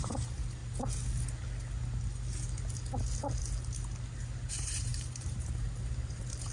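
Chickens clucking softly: four short clucks, the loudest about a second in and two close together past the three-second mark, over a faint steady low rumble.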